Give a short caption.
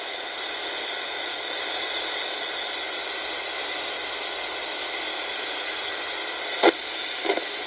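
Unitra RE-125 radio alarm clock's speaker giving a steady hiss of static.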